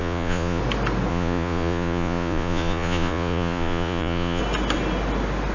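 A few faint computer keyboard keystrokes and clicks in small clusters over a steady low hum, as code is edited.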